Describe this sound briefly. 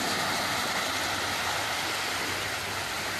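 Sea waves washing in.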